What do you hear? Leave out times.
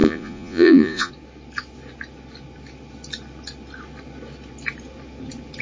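Close-miked chewing of fresh cherries and grapes: soft, wet mouth clicks and smacks scattered throughout.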